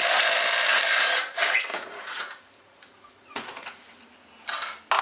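Cordless impact wrench hammering for about a second and a half, loosening the 17 mm bolt of an ATV's secondary clutch counter-clockwise. Lighter metal clicks and knocks follow as the loosened clutch parts are handled.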